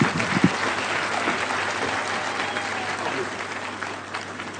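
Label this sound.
applause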